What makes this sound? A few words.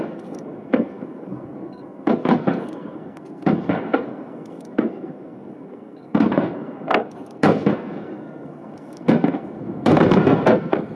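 fireworks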